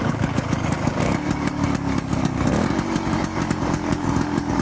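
Rotax Type 337 single-cylinder two-stroke snowmobile engine with a Tillotson HR75A carburetor, running steadily with a fast, even beat of firing pulses.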